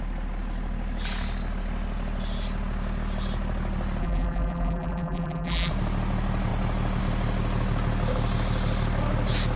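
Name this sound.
truck engine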